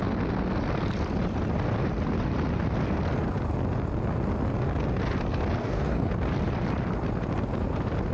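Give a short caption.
Loud, steady wind rush buffeting the camera microphone on a motorcycle riding at about 60 km/h, with the bike's running noise underneath.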